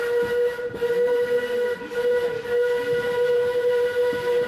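Steam locomotive's whistle blowing one long, steady blast that cuts off near the end.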